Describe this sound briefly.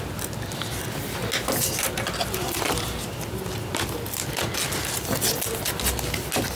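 Panini Optic trading cards being flipped one by one through a hand-held stack: faint, irregular clicks and snaps of card stock sliding over card stock.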